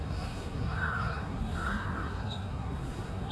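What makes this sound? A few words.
crow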